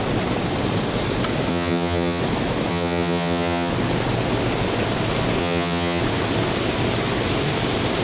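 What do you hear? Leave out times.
Plasser & Theurer RMW 1500 ballast cleaning machine at work.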